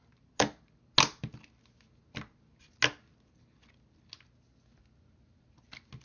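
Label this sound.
slime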